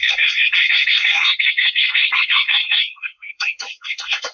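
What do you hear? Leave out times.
Osprey calling.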